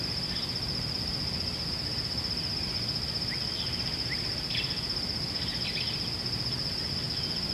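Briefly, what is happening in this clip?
Insects trilling in one steady, unbroken high-pitched drone, with short scattered chirps here and there over low, even background noise.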